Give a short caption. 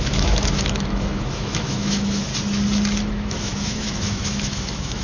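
Plastic packaging crinkling and rustling as a snack packet is torn open and handled inside a clear plastic bag.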